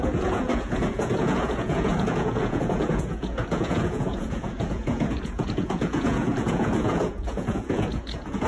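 Cardboard cereal boxes toppling one after another in a long domino chain onto a tile floor: a rapid, continuous clatter of small slaps.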